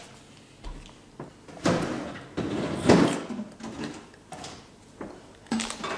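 Kitchen drawers or cupboards being opened and items moved about inside. A sharp click comes at the start, then two noisy sliding, rummaging sounds between about two and three and a half seconds in, and a few lighter knocks near the end.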